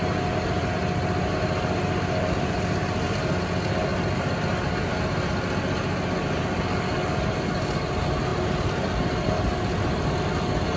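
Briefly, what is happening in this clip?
John Deere 5045E tractor's three-cylinder diesel engine running steadily while driving across a field with a John Deere MX8 rotary cutter, a steady whine riding over the low engine drone.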